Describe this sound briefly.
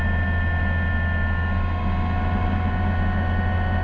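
Helicopter in flight heard from inside the cockpit: a loud, steady low drone from the rotor and engine, with a steady whine above it that holds its pitch throughout.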